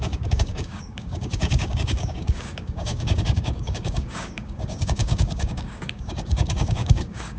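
Scratching the coating off a lottery scratch-off ticket: rapid, repeated short scraping strokes across the card, with pauses between runs.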